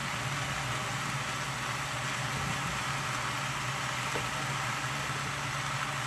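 Seasoned chicken pieces sizzling steadily in a thin-bottomed pot on the stove, an even hiss over a steady low hum.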